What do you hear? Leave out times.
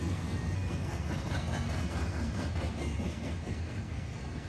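Norfolk Southern double-stack intermodal container train rolling past close by: a steady low rumble of steel wheels on the rails with a hiss on top.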